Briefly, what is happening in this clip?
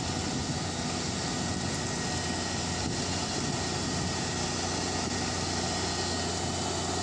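Deutz-Fahr Agrotron TTV 7250 tractor's diesel engine running steadily under load while it pulls tillage harrows through the soil, a constant engine drone under a steady hiss.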